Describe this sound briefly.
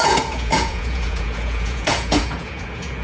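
Stainless-steel kitchenware clinking: a spoon knocking against steel spice containers and a steel mixing bowl, four sharp clinks in two pairs.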